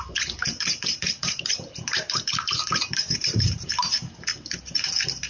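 A metal spoon stirring sauce in a glass bowl: rapid, irregular light clinks and scrapes of the spoon against the glass.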